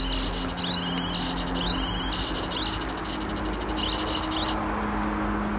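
Handheld Gauss (EMF) meter's speaker giving a high-pitched chirping crackle in short irregular bursts, which stops abruptly near the end. It signals a burst of field readings on the meter.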